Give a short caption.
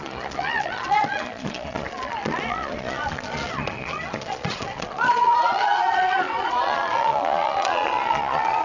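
Netball players and courtside spectators calling and shouting during play, with running footsteps and short sharp knocks on the hard court.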